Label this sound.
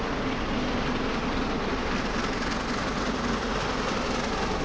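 steam locomotive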